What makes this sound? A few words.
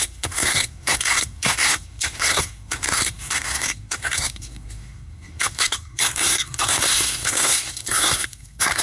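trowel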